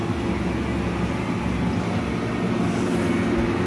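Steady low background hum of a room, with no distinct events.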